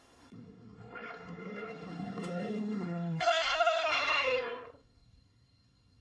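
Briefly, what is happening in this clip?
Cattle mooing: several long calls from separate clips, with abrupt cuts between them.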